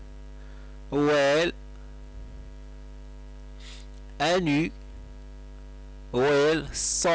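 Steady electrical mains hum with a row of constant tones running underneath. A man's voice speaks a few short words over it, about a second in, at four and a half seconds, and several times near the end.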